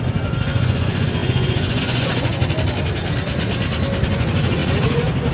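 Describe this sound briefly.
Busy city street traffic: a steady din of vehicles and people's voices, with vehicle horns honking now and then.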